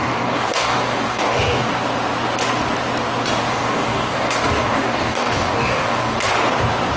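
Badminton rally: rackets striking a shuttlecock back and forth, about eight crisp hits roughly a second apart, the last two loudest.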